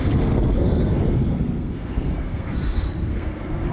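Small airplane flying low overhead, a steady rumble that is loudest in the first second or so and then eases off slightly.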